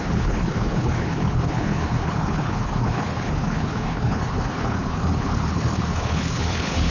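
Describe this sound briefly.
High-pressure water jets of a Ryko SoftGloss MAXX 3 touch-free car wash spraying the car's body and windows, heard from inside the cabin.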